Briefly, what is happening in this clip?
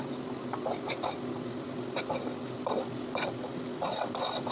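A metal spoon scraping and knocking against a tilted wok as cooked vegetables are scraped out into a steel bowl. It starts as scattered taps.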